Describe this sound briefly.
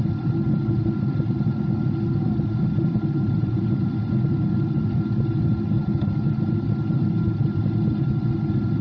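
Boeing 777-200's engines and the rush of air heard from inside the passenger cabin in flight: a steady loud drone, heaviest low down, with a thin steady whine above it.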